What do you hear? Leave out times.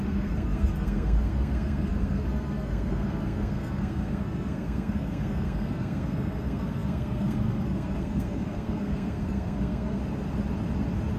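Cabin noise of a Boeing 737-900ER taxiing, heard inside the cabin: its CFM56-7B jet engines run at low taxi thrust under a steady low rumble.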